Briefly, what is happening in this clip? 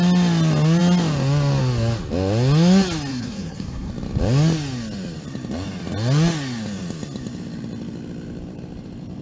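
Chainsaw running at high revs with its pitch wavering up and down.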